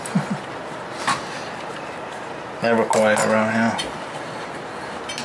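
A few light clicks and metallic taps from a car amplifier's circuit board being handled and fitted into its finned heatsink chassis. A short voiced sound comes about halfway through.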